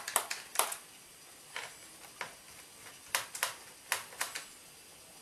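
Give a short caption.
Irregular light clicks and ticks of a small screwdriver and loosened screws on the plastic bottom case of an Acer Aspire 5680 laptop as the screws are taken out, coming in scattered clusters.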